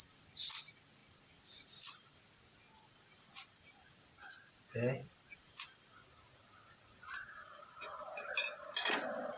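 Steady high-pitched chorus of crickets, with a handful of sharp clicks from leaves being cut by hand, the loudest about half a second in.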